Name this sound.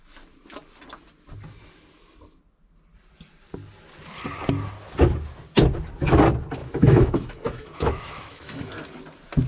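footsteps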